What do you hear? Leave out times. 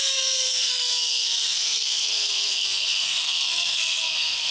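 Max mini tow truck toy whirring as its wheels spin freely, with the truck held upside down.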